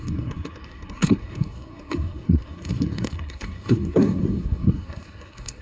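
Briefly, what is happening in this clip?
Irregular knocks, scrapes and thuds of an old wooden fence post being dug around and rocked in dry dirt.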